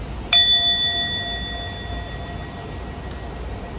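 A brass singing bowl struck once with a wooden striker about half a second in, then ringing with several clear overtones that fade away over two to three seconds, the lowest tone lasting longest.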